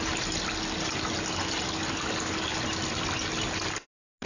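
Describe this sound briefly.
Water trickling steadily in a small garden pond, with a faint steady hum underneath.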